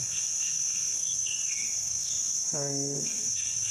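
A steady, high-pitched drone of insects, with a bird chirping several times and giving a short falling call in the first half.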